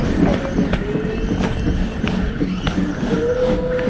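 Spinning fishing reel being wound by its handle: a steady mechanical whir with small clicks, and a thin whine about half a second in and again near the end.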